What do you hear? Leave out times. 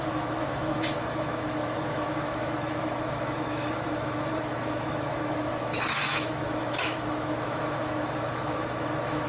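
Pots and utensils handled at a kitchen stove while checking pasta.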